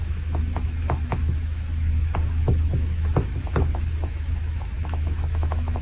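Oil pastel stick rubbed and dabbed on a stretched canvas, giving small irregular scratchy ticks over a steady low hum.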